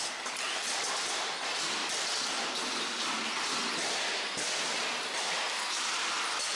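Radio-controlled stockcars racing, a steady noise of their motors and tyres on the track surface. Scattered knocks come from the cars hitting each other and the barrier.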